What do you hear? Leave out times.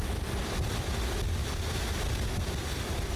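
Strong wind buffeting the microphone: a loud, steady, gusting rumble that stays low-pitched.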